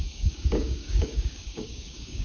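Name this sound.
hand handling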